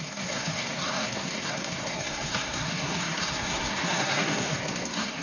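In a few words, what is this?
sewing machine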